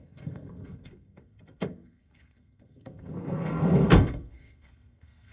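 Chevrolet Astro van's sliding side door rolled along its track and slammed shut about four seconds in, after some rustling and a sharp click.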